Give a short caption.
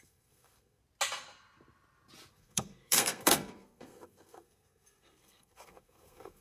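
Metal clanks and rubbing from a Jeep 4.0's fan clutch being spun off the water pump's threaded hub after it has been broken loose.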